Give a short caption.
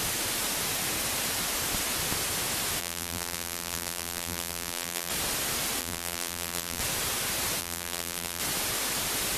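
Steady static hiss with no other sound, even and unchanging and strongest in the high end: the noise of a failed camera audio track.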